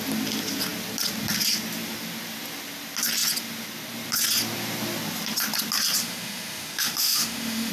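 Silicone spatula scraping and knocking against the sides of a plastic measuring jug while stirring flour into cake batter, in short clusters of sharp clicky scrapes every second or so. A faint steady hum runs underneath.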